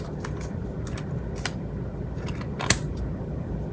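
About half a dozen faint, short clicks and ticks over a low steady hum, the loudest nearly three seconds in: light handling of trading cards and their plastic packaging.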